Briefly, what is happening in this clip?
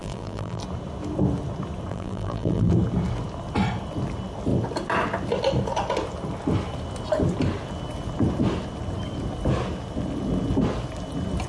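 Wooden spoon stirring and knocking against a stainless-steel pan of simmering spicy butter sauce, over a faint bubbling. Scattered clinks and knocks of spice jars.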